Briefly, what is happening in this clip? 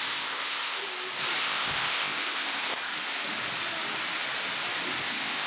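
Torrential rain pouring down in a steady hiss, with water streaming off the roof edges.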